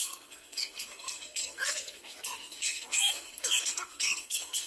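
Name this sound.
heron chick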